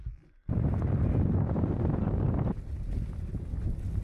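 Wind rushing over the helmet camera's microphone on a mountain bike riding down a forest trail, with the rolling and clattering of the bike over the ground. It cuts in suddenly under a second in, is loudest for about two seconds, then drops to a lower steady rush.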